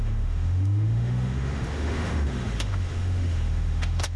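Vehicle engine running loudly. About half a second in it is revved, the pitch rising and then falling back, before it settles steady. Near the end there is a brief dip with a few clicks.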